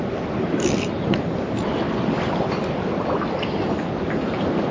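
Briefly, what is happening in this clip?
Water lapping and sloshing.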